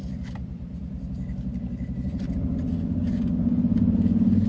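A motor vehicle engine running with a low, fast-pulsing rumble that grows steadily louder and cuts off abruptly near the end, with faint clicks of the plastic-framed filter being handled.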